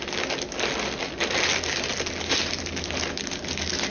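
Plastic mailer bag crinkling and rustling as it is pulled open and the contents are drawn out, in a run of short irregular crackles.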